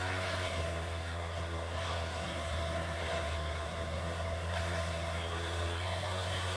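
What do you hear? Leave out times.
Tigercat M726E tracked forestry mulcher working: its diesel engine runs steadily under load as a low drone, with a higher steady whine above it while the mulching head grinds brush.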